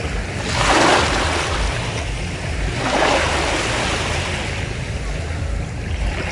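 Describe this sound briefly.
Sea surf washing onto the shore.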